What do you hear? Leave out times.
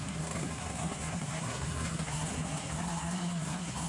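Racing-cammed all-aluminum 427 small-block V8 in a lifted Toyota pickup, running steadily at low revs as the truck rolls slowly at idle, with a choppy engine note and no big revs.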